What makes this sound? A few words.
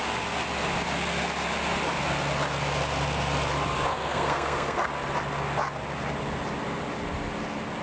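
air conditioner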